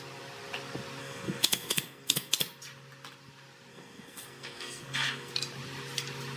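A quick run of sharp clacks from a steel square and pine boards being handled on a concrete floor, then a short scrape of a board shifted across the concrete about five seconds in. A steady low hum runs underneath.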